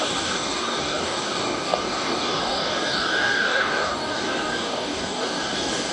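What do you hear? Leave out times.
Brushless electric motor and propeller of a UMX micro J-3 Cub RC plane whining in flight.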